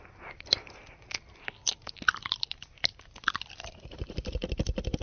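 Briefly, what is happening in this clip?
Wet mouth sounds, ear licking and sharp mouth clicks, made right against the silicone ear of a binaural microphone.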